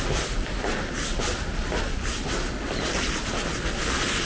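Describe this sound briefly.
Footsteps at a steady walking pace over faint outdoor background rumble.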